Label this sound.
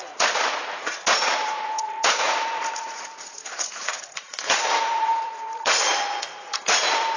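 gunshot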